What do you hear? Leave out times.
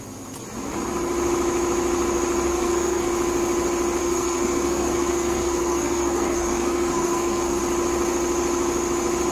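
Four-head computerized leather pattern sewing machine stitching car-interior leather.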